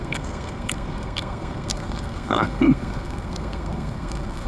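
A man eating roasted trout with his fingers: faint scattered clicks of picking and chewing, and a short murmured "mm" followed by a lower one about halfway through.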